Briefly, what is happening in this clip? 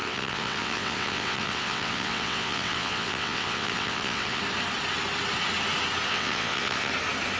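City buses with engines running, one idling at the stop and others moving off and driving past.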